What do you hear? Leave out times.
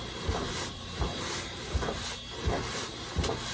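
Footfalls of a person marching on the spot.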